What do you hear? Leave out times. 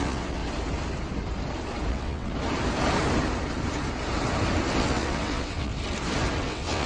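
Heavy storm rain and strong wind beating on a van's roof and windscreen.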